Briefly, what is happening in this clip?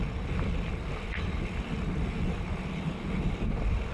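Wind buffeting the microphone as a bicycle rolls along an asphalt road, a steady low rumble.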